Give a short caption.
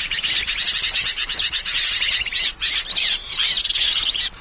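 Bird-lure recording: a dense chorus of many small songbirds chirping, whistling and calling over one another almost without pause, busy like a bird market.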